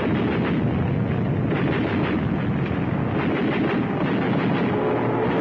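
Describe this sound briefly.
Explosions and gunfire in quick succession over a continuous rumble, the sound of a bombing attack, on an old, narrow-band film soundtrack.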